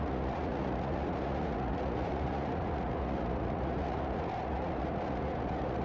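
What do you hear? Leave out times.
Motorcycle engine running steadily at cruising speed, mixed with wind and road rush, recorded very loud.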